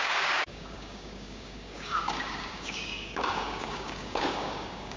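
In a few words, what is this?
tennis ball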